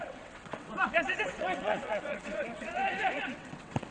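Several men's voices shouting and calling out over one another during a football drill, with a single knock at the very end.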